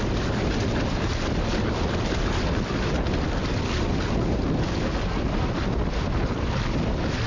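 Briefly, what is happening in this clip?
Steady, loud wind buffeting the microphone over water rushing along the side of a moving boat.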